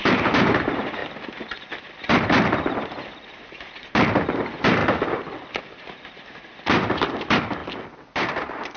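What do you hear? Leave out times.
Film soundtrack gunfight.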